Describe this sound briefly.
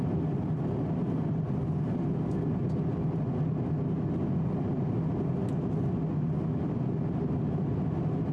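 Steady in-flight cabin drone of an Airbus A350-900, heard from a window seat beside its Rolls-Royce Trent XWB turbofan: engine and airflow noise with a low hum, unchanging throughout.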